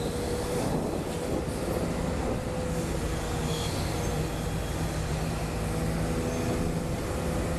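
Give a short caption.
Hydraulic pump of a Huina 580 RC hydraulic excavator running with a steady mechanical whine and rumble, the pitch dipping briefly a few times as the arm and bucket dig under load.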